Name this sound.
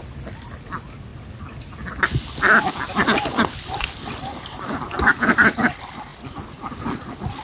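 duck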